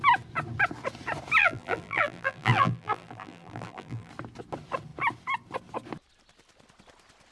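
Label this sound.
dog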